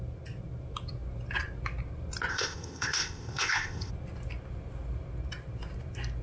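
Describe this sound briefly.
Slime being pressed and mixed by hand.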